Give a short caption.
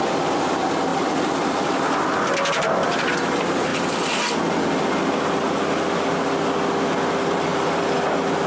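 Frick 00 circular sawmill blade cutting through a southern yellow pine log: a loud, steady high hiss of the cut with a ringing blade tone.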